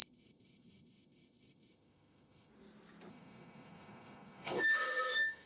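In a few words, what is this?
insects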